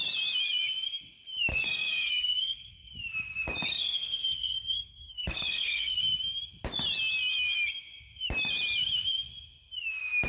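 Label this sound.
firework cake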